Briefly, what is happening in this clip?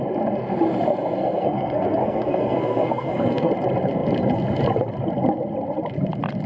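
Muffled underwater rush picked up through an underwater camera housing.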